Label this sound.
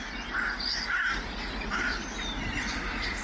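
birds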